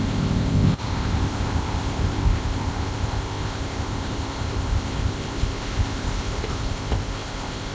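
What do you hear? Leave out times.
City bus engine and road rumble, heard from inside the cabin while the bus is moving.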